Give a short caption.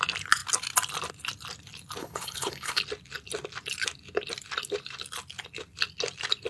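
Close-miked chewing of spicy sauced scallops: wet, sticky mouth sounds and soft crunches in an irregular stream.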